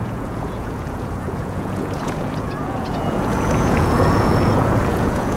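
Steady hiss of water and steam from a steaming hot pool, growing louder about three and a half seconds in, with a few thin high bird chirps over it.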